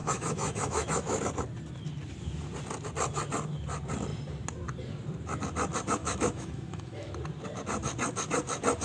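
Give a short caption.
Hand-held hacksaw blade sawing shallow oil grooves into the skirt of an aluminium Yamaha Vega ZR motorcycle piston, in short bouts of quick strokes with brief pauses between.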